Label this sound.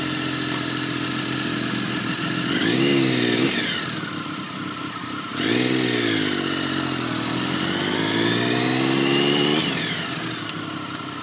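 motorcycle engine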